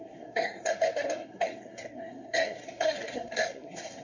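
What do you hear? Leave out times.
A kitchen utensil knocking, scraping and clinking against a blender jar and a plastic container as blended salsa is scooped out. The strikes are irregular, with a few quick runs of them, over a steady background hum.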